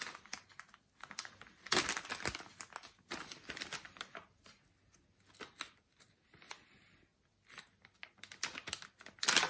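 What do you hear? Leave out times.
Clear plastic bags crinkling as they are handled and opened to take out multimeter test leads and probes.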